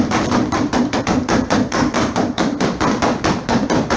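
Punch balloon batted rapidly by hand on its elastic band: a fast, even run of rubbery smacks, about six a second.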